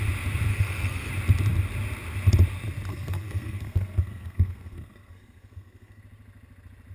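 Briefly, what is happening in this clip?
ATV engine running under way, its note rising and falling with the throttle, with rough wind rumble on the mounted camera's microphone.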